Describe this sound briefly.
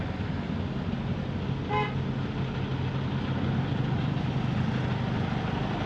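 Honda Navi's small single-cylinder engine running through city traffic.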